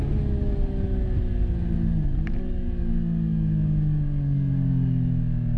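Yamaha FZ-09 motorcycle's inline-three engine with its revs falling slowly and steadily, with a brief dip and pick-up about two seconds in.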